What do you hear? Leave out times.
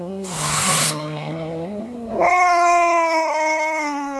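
Domestic cat yowling in long, wavering cries.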